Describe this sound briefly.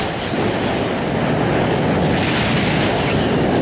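Steady rushing wind buffeting the microphone of a camera worn by a skydiver under an open parachute canopy.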